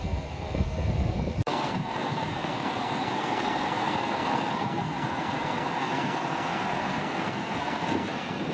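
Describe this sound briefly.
Parked fire truck's engine idling steadily, an even mechanical hum with a faint steady whine.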